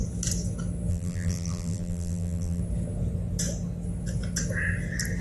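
Scattered faint clicks and crackles of a plastic drink bottle being handled and its cap twisted, over a steady low hum.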